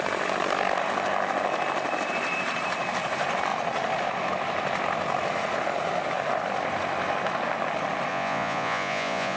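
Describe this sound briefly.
Mi-2 helicopter flying low and close, its twin turboshaft engines giving a steady high whine over the rotor noise.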